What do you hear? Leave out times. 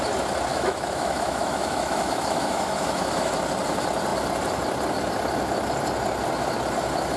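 A large vehicle engine running steadily, holding the same pitch and level throughout.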